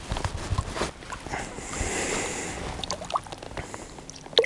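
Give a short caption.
Water splashing and trickling in a landing net as a small brown trout is handled in it.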